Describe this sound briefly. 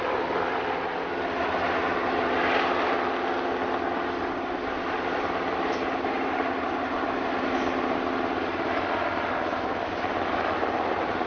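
US Coast Guard MH-60T Jayhawk helicopter hovering, a steady drone of main rotor and turbine engines.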